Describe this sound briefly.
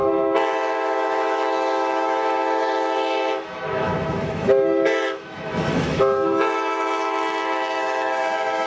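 Nathan K-5LAR24 five-chime locomotive air horn blowing a chord of several notes in a series of long and short blasts with brief gaps. The train's wheels clatter on the rails as the locomotive passes.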